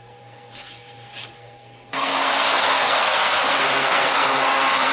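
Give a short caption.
CNC router spindle running at speed.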